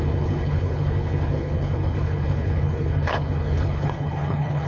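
Chevrolet Tahoe's engine idling with a steady low hum while its power liftgate motors shut, then a sharp click about three seconds in as the liftgate latches. Lighter clicks follow near the end as the driver's door handle is pulled.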